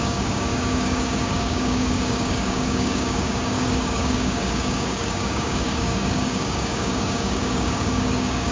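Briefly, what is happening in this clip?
Steady hiss and hum of a 2023 Siemens LRV4 light rail car's ventilation and onboard equipment, heard inside the passenger cabin while the car stands still. A few steady tones sit over the even rushing noise.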